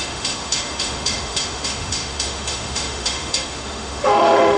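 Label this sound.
train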